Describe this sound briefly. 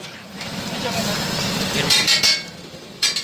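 Metal spatula striking and scraping on a large steel griddle.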